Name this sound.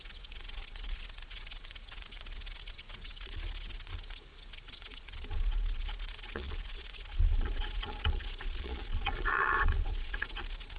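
wind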